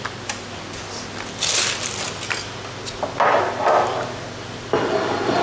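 Handling sounds of a plastic plunger tart mold being pressed into pastry dough on a plastic-covered board: scattered light clicks, a sharp knock about three seconds in with a second one just after, and rustling near the end.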